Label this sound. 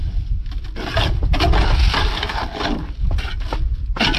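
wood scraping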